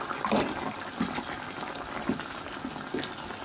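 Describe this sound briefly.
Chicken curry in coconut milk simmering in a pan with a faint steady bubbling, as it cooks to soften the potatoes and carrots. A few sharp pops or knocks come through it now and then.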